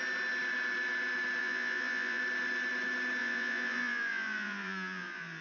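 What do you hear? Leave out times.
Blendtec Designer 625 blender motor running with no jar on the base.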